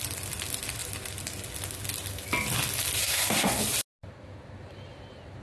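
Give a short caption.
Fried rice being stirred and turned in a wok with a wooden spatula: a steady sizzle on the wok's leftover heat after the hob is switched off, with scrapes and clicks of the spatula against the pan.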